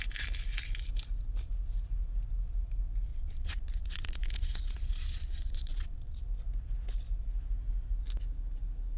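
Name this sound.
rustling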